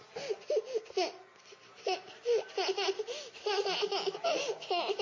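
A toddler laughing in repeated high-pitched giggling bursts: a few early, a short pause, then a long run of laughter through the second half.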